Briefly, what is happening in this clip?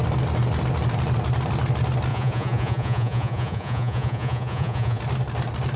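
Freshly swapped LS V8 in a Chevy S-10, idling steadily and loudly through open zoomie header pipes just after its first start.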